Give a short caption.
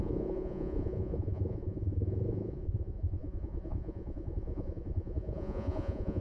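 Polaris RZR side-by-side's twin-cylinder engine revving hard on a hill climb, its pitch rising and falling again and again as the throttle is worked.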